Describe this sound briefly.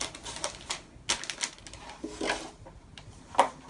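A cardboard LEGO set box handled and opened on a tabletop.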